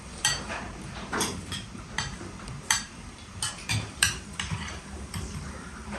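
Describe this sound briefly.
Spoons and forks clinking and scraping against plates and bowls while people eat, as a series of light, irregular clicks.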